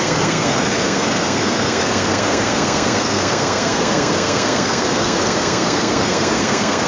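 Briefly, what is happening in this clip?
Steady, even rush of a tall waterfall, more than fifty metres high, pouring down a rocky cascade in several tiers.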